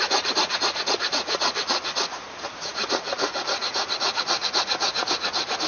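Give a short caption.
Small folding hand saw cutting through a thin branch at its fork in quick, even back-and-forth strokes.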